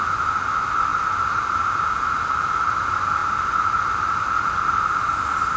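Chorus of 17-year periodical cicadas singing in the treetops: one steady, unbroken drone.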